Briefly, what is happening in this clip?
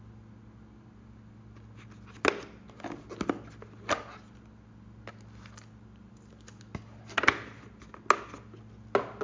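Plastic handling sounds: a few sharp clicks and knocks.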